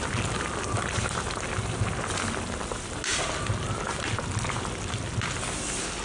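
Large cast-iron pot of vegetable soup boiling hard over a wood fire, stirred with a metal ladle: steady bubbling and hiss with a few sharp clicks, the loudest about three seconds in.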